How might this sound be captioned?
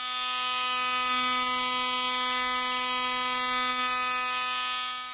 A short recording of an electric toothbrush.